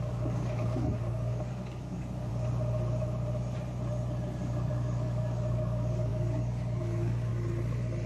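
Diesel engine of a JCB backhoe loader running steadily, a constant low drone.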